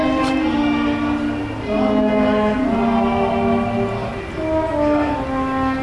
brass band rehearsing in the pub in Liben.